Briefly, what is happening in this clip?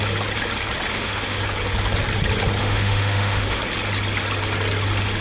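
Water trickling and running steadily into a pond.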